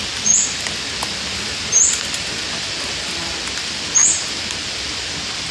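Three short, faint high squeaks about two seconds apart, soft calls of red-breasted parakeets, over a quiet background hiss with a few faint ticks.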